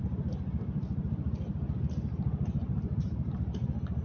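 Steady low rumble of an idling engine, with scattered light clicks and taps.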